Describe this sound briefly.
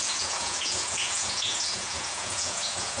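Tofu blocks frying in shallow oil in a steel wok: a steady soft sizzle with scattered small crackles and pops as the tofu browns.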